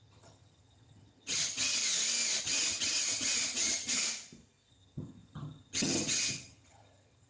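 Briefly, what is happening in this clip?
Cordless drill driving a fastener into a plaster ceiling.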